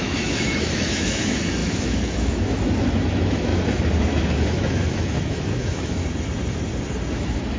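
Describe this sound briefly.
Freight train cars (tank cars, covered hoppers, a boxcar) rolling steadily past: a continuous rumble of steel wheels on the rails, loudest in the low range, gently swelling and easing as the cars go by.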